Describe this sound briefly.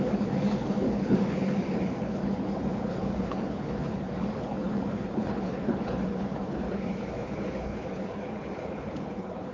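KiHa 40 series diesel railcar heard from inside the cabin: the engine running and the wheels rolling on the rails, with single rail-joint clicks that come further and further apart.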